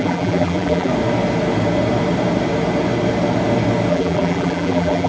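Steady low hum and hiss of room background noise with faint steady tones, unchanging throughout and with no distinct event.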